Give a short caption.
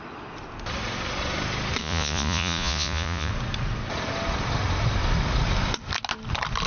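A car rolling slowly onto small die-cast toy cars on asphalt, with the low rumble of its engine and tyres.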